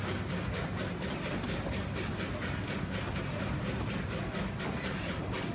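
Coal-fired 2-6-2T narrow-gauge steam locomotive chuffing in a quick, even beat a few carriages ahead, over the steady rumble of the carriage running on the rails.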